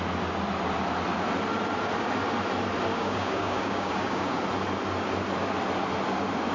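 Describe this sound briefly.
Diesel multiple unit moving past along the platform, loud and steady: its underfloor engine running under the noise of the train.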